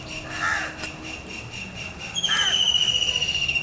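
Crows cawing, once about half a second in and again near two and a half seconds in. From the second caw on, an insect's high, rapidly pulsing trill carries on steadily.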